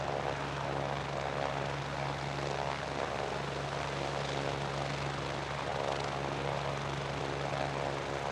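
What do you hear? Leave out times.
Medevac helicopter's turbine engine and rotors running steadily on the ground at flight idle, a whine over a deep rotor hum.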